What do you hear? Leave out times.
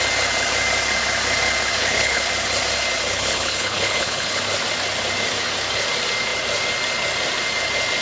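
1992 Cummins N14 mechanical inline-six diesel engine running at a steady idle, with a constant high-pitched whine over it.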